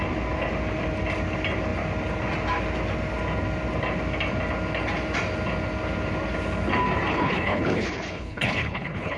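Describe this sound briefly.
Ferry's bow mooring winch and deck machinery running: a steady mechanical rumble and clatter.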